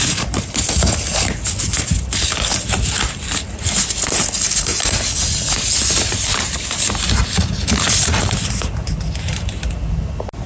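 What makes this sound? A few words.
packaging rustle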